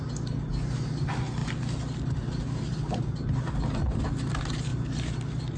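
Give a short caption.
Handling of trading card packaging: scattered rustles, scrapes and light taps.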